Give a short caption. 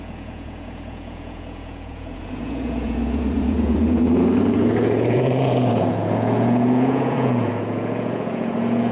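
Chevrolet Camaro SS pace car's V8 engine accelerating away hard, its pitch climbing through the gears with a drop at each of a few upshifts.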